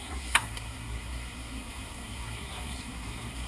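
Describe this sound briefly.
Toyota Land Cruiser engine running with a low, steady rumble.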